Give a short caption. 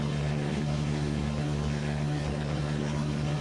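Light aircraft's piston engine and propeller droning steadily, heard loud inside the cabin in level cruise flight. The pitch holds constant throughout.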